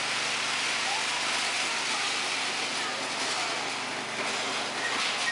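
Small lawn and garden tractor engine idling steadily, with a few short knocks near the end.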